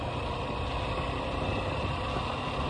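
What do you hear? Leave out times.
A vehicle's engine running steadily while it drives along, heard from on board, with a low rumble and a faint engine tone that wavers slightly.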